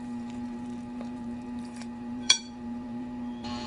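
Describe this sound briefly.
A steady electrical hum with many overtones.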